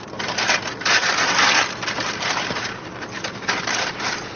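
Wrapping paper crinkling and rustling as a sneaker is pulled out of it and handled.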